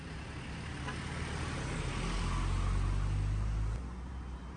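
Street traffic with a truck engine running close by. It grows louder for about three seconds, then drops off abruptly about four seconds in.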